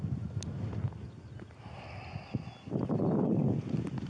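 Handling noise from a body-worn camera as the wearer moves: scattered knocks and rustling over a low rumble, with a louder rushing noise on the microphone about three seconds in.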